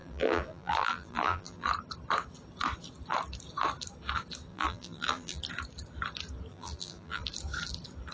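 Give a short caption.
Close-miked crunchy chewing of raw green salad vegetables.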